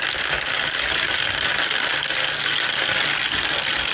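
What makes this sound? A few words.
marble run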